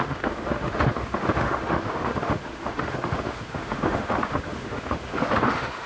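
Running noise of an electric local train heard from inside the coach at an open door: a steady rumble with irregular clattering knocks from the wheels and coach, and wind buffeting the microphone.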